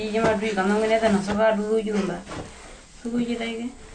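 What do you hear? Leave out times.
Speech in short stretches.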